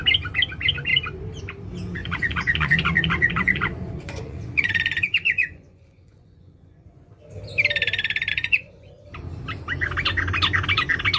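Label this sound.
bulbul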